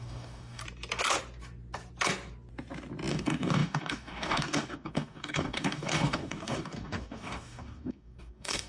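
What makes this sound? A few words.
magic slate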